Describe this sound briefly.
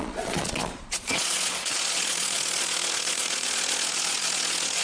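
Cordless impact wrench hammering down the flywheel nut on a 2005 Yamaha YFZ450 crankshaft.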